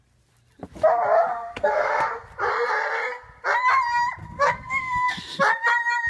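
A dog in a fight with a cat: about a second in, three harsh, rough bursts, then a run of high, held yelping cries broken by short gaps.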